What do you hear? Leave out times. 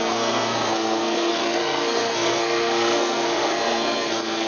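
Walk-behind petrol rotary lawn mower with a Briggs & Stratton engine, running steadily while mowing grass. Its engine note dips and recovers slightly as it works through the grass.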